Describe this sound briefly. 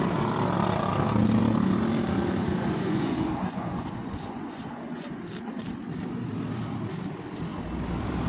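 Stick welding on a steel gate frame: the electrode arc crackling and sputtering in uneven spurts.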